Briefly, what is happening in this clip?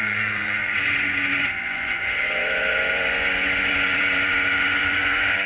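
Kohler-powered prototype race car's engine heard from the open cockpit.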